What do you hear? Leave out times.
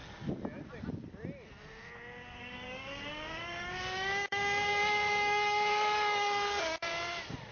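Small two-stroke glow-fuel (nitro) engine of a Redcat Racing RC buggy running at high revs with a buzzing tone.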